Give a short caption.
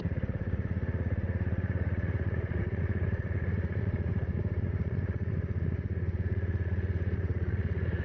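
Yamaha WR250R's single-cylinder engine heard from the rider's helmet while riding, the revs rising and falling through the gears.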